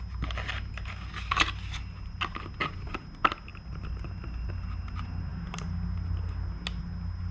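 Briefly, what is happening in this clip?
Scissors cutting through a thin moulded-plastic RC car inner fender.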